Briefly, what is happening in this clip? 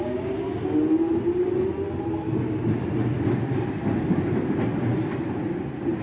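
A London Underground 1996 Stock Jubilee line train pulling out of the platform.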